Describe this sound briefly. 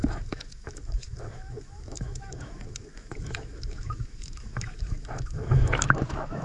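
Underwater sound of a snorkeler finning along: water rushing and sloshing around an action camera, with a low rumble and many small clicks.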